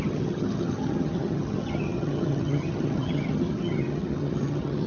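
Outdoor ambience: small birds chirping now and then over a steady low hum.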